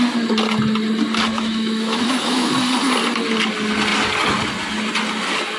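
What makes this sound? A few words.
concrete mixer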